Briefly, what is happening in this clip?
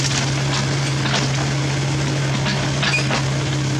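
CAT mini excavator's diesel engine running steadily under load while its bucket tears into a tree stump, with irregular cracking and snapping of roots and wood.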